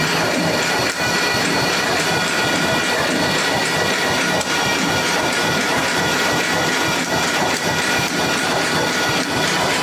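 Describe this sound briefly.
Antique DC generator and the engine driving it running steadily, with a dense mechanical clatter and a steady whine made of several tones.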